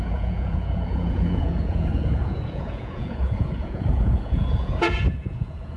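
Heavy truck's diesel engine running as the truck pulls slowly past with its load, with one short horn toot about four and a half seconds in.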